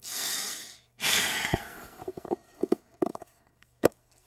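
A drawn-out breathy sigh, then rustling and a scatter of soft knocks and clicks of things being handled, with one sharp click about four seconds in.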